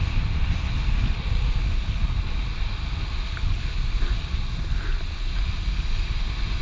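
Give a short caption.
Wind rushing over a board-mounted camera's microphone and longboard wheels rolling on asphalt at downhill speed.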